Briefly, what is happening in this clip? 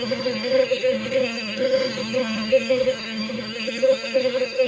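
12-inch combination planer-thicknesser with a helical cutter head running in thickness-planing mode, a steady machine hum with its dust extraction running.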